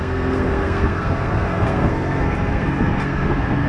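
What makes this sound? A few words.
outboard motor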